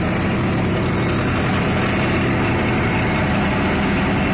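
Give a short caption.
Engine-driven paddy straw chopper running steadily under load: its own engine and the cutter and blower working as straw is fed in and chopped straw is blown out of the spout.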